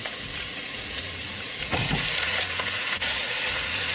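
Ground turkey sizzling as it fries in hot oil in a pan, stirred with a utensil, with a few sharp scrapes and knocks against the pan about two seconds in.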